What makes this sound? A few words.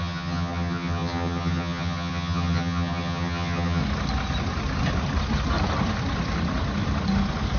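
locomotive engine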